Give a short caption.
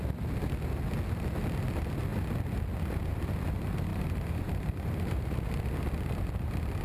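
Motor vehicle engine running steadily at road speed, with wind buffeting the microphone and road noise.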